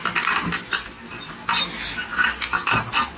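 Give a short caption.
Irregular small clicks, ticks and rustles of gloved hands handling stranded copper wire and working it onto the metal terminal studs of a black terminal block.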